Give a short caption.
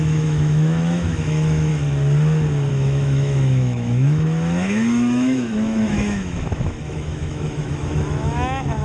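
Snowmobile engine running under throttle, its pitch rising and falling as the rider speeds up and eases off.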